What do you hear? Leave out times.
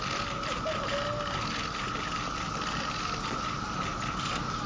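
Camera shutters firing in short bursts of quick clicks, scattered irregularly, over a steady high-pitched hum.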